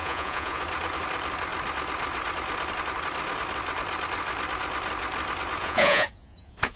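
Engine noise running steadily, a constant hum with a low pulsing beat underneath, while the miniature tractor pulls its trolley. It cuts off after a brief loud burst about five and a half seconds in, and a few sharp clicks follow near the end.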